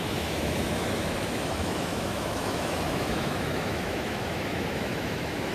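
Small surf washing steadily onto a sandy beach, an even, unbroken noise.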